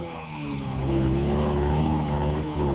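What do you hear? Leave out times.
Dirt bike engine running low.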